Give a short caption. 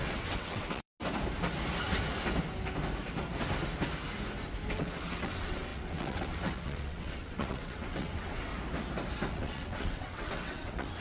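Steady rumble and clickety-clack of a passenger train's wheels on the rails, heard from an open-air coach in motion.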